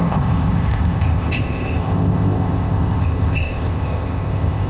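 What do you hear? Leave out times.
Yellow nylon ratchet strap being handled and rolled up by hand.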